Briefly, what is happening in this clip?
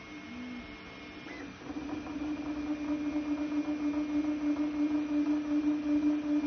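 Elegoo Neptune 4 Plus 3D printer running a fast print in sport mode. Its motors whine in short tones that change pitch.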